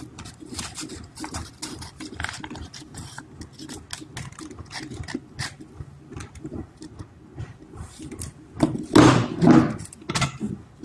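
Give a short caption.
Hand-lever graphic punch cutting printed paper for buttons.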